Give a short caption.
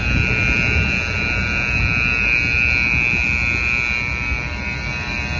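Street traffic with a heavy vehicle's engine running.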